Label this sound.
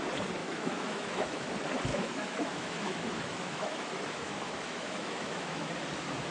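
waterfall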